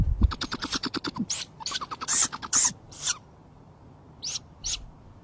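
Owl chicks in the nest giving short, high squeaky begging calls: a rapid run of them at first, then single squeaks spaced out, and two more near the end. There is a brief low flutter at the start as an adult owl takes off from the nest.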